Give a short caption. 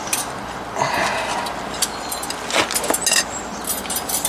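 Ratchet wrench with a 17 mm socket working a bolt on a 2017 Honda Civic's rear brake assembly: scattered metallic clicks and clinks of the tools, with two runs of rapid ratchet clicking.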